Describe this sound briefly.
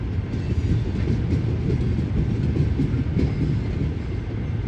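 Covered hopper cars of a freight train rolling slowly over a road crossing: a steady rumble with wheel clatter on the rails.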